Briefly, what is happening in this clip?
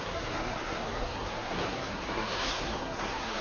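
Wind buffeting the microphone over rushing water, with the low drone of a passing motor yacht's engines underneath.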